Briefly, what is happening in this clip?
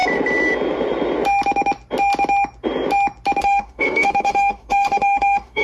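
Morse code tones from a QRP CW transceiver's speaker over steady receiver hiss.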